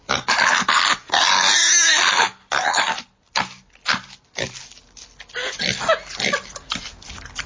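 Piglet eating watermelon: irregular wet chomping and smacking, with a louder rasping stretch of about a second about one and a half seconds in.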